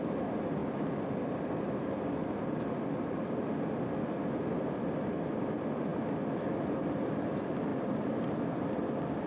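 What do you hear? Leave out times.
Cabin noise inside an Airbus A320 climbing out after takeoff, heard from a window seat over the wing: the steady rush of its IAE V2500 turbofan engines and of the airflow past the fuselage, with a steady hum running through it.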